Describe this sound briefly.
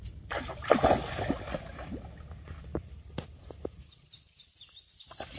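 A dog swimming, the water sloshing and splashing around it.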